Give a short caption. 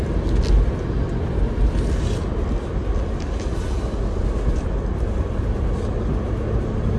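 Car driving at highway speed on a cleared road, heard from inside the cabin: a steady low rumble of tyres and engine.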